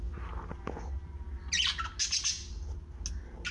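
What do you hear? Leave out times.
Small pet parrots calling: many short, sharp chirps and squawks.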